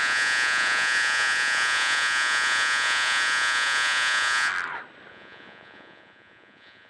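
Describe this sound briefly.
RC Spitfire model's motor running flat out as a loud, steady whine, heard up close from a camera on the nose.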